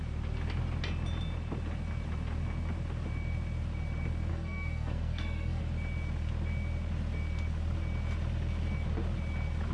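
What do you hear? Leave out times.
Yanmar mini excavator's diesel engine running steadily at low idle as it tracks forward pushing dirt with its dozer blade.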